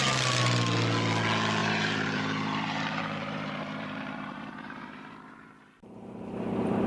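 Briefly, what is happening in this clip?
Single-engine propeller airplane flying past, its engine drone falling in pitch and fading out.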